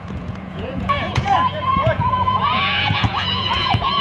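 Football players shouting on the pitch: one long, wavering call held from about a second in, with a couple of sharp knocks.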